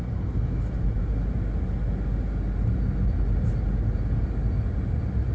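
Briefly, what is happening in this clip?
Car driving along a street, with a steady low rumble of engine and tyres.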